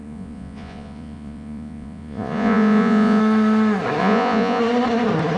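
Skoda Fabia R5 rally car's 1.6-litre turbocharged four-cylinder engine under hard driving. It is fairly quiet at first, then a little over two seconds in it revs up sharply and holds a steady high note. About four seconds in it drops sharply and comes straight back, then rises and falls repeatedly with the throttle.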